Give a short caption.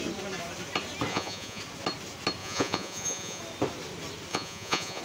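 Butcher's cleaver chopping beef into chunks on a round wooden log block.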